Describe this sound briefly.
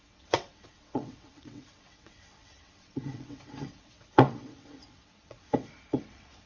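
Wooden rolling pin knocking and rolling on bread dough over a silicone pastry mat: about six sharp wooden knocks, irregularly spaced.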